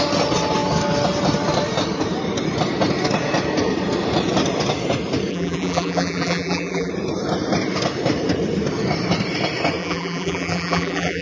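Passenger coaches of an express train rolling past close by at about 52 km/h, the wheels clattering fast and unevenly over the rail joints over a steady rumble.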